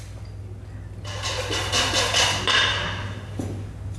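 Olive oil poured from a bottle over a baked fish: a noisy pour of about a second and a half, starting a little over a second in, ending with a sharper, louder knock and a small click near the end.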